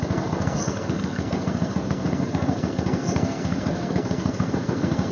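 Small boat motor running at a steady pace with a fast, even putter, pushing a wooden canoe forward. A short high chirp comes three times, about every two and a half seconds.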